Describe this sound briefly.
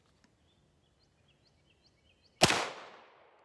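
Short-barrelled 9mm CZ Scorpion pistol firing about twenty-two single shots in semi-automatic.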